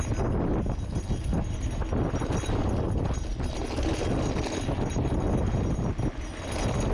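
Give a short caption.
A steel gravel bike on wide 650b Maxxis tyres descending a rough, rocky dirt road: tyres crunching over loose stones while the bike rattles with a constant stream of small knocks and clatters, under a loud low rumble.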